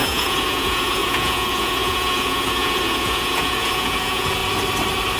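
Heavy crane tow truck's engine running steadily while it hauls an overturned dump truck upright, with a thin steady whine above the engine noise.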